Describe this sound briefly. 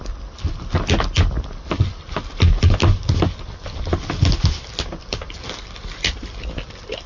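A plastic bottle cap being twisted open by a hand in a crinkly disposable plastic glove: a series of sharp, irregularly spaced clicks and crackles as the cap is worked loose.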